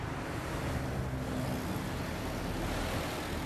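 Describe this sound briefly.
Street traffic noise: cars and other motor vehicles running along the road in a steady rumble that swells a little as vehicles pass.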